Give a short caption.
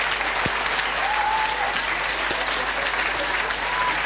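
Audience applause: many hands clapping steadily, with a few short rising-and-falling calls heard over the clapping.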